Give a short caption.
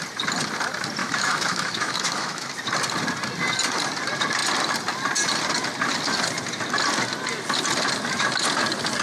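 Replica early steam locomotive running with its passenger carriage, a dense clattering mechanical noise.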